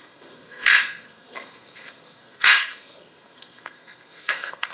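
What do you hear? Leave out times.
A chef's knife cutting through firm raw pumpkin and striking a plastic cutting board.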